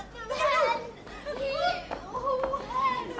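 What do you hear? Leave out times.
High-pitched women's voices giving wordless, wavering cries in bursts, mixed with laughter.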